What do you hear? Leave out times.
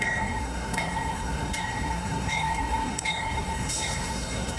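A consist of diesel freight locomotives passes close by with their engines running and a steady rumble.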